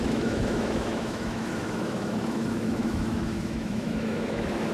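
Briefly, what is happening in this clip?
Marine One, a Sikorsky Sea King helicopter, running as it comes in and taxis: rotor and turbine noise with a steady low hum.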